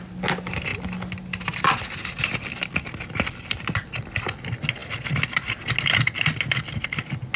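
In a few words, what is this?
toothbrush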